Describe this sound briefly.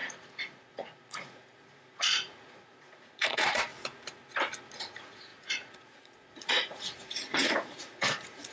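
A small Phillips screwdriver driving screws into a MacBook Pro's aluminium bottom case: irregular small metallic clicks and ticks.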